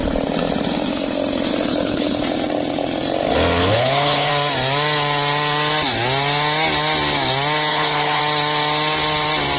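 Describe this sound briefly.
Two-stroke chainsaw cutting a dead, dry teak log.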